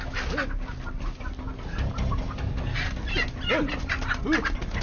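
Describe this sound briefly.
A chicken squawking and clucking in agitated calls, among many sharp clicks and knocks from flapping and scuffling.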